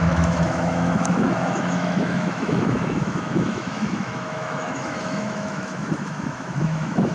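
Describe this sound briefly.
Rally car engines driven hard, revving up and dropping back again and again through gear changes as the cars come past.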